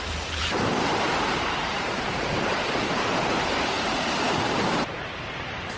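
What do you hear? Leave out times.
Small waves breaking and washing up a pebble beach.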